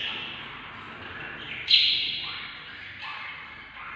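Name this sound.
budgie chick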